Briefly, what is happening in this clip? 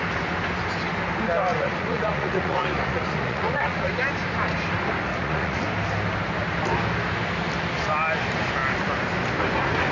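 Busy city-street din: a steady rumble of traffic with a constant low engine hum, and brief snatches of distant voices from passers-by.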